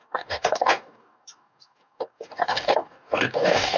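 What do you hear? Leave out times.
Cardboard packaging being handled: irregular scrapes, crunches and clicks.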